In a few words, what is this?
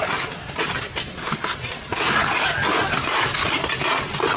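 clatter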